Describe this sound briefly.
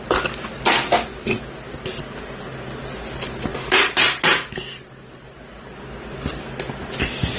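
Football trading card being handled and slid into a clear rigid plastic toploader: irregular scraping and rustling of card and plastic in short bursts.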